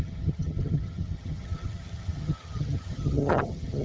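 Wind buffeting the microphone, a fluctuating low rumble, with one short pitched voice-like call about three and a half seconds in.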